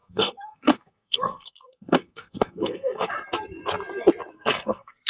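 Close-up mouth sounds of a man eating fish curry by hand: a run of sharp, irregular lip smacks and clicks as he chews.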